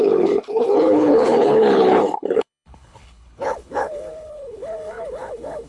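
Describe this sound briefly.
A series of animal calls: four short rising-and-falling calls in quick succession.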